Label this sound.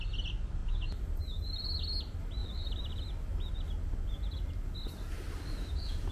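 chick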